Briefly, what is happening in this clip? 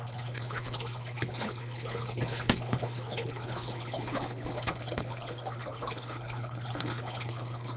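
Water gurgling and splashing irregularly as a hang-on-back aquarium overflow's U-tube siphon restarts and its box fills up again after the return pump is powered back on, over a steady low hum.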